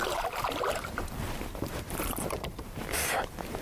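Hooked smallmouth bass splashing at the surface beside a kayak as it is landed, amid scattered knocks and handling noise.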